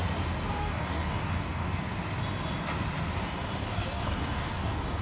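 Outdoor background noise: a steady low rumble of distant road traffic.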